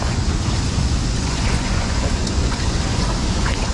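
Wind buffeting the microphone over the steady rush of churning spillway outflow water, a continuous low rumble with a few faint ticks.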